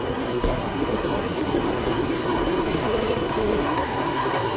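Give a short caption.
Steady, loud background rumble and hiss of ambient noise with a faint steady hum, starting abruptly a moment in.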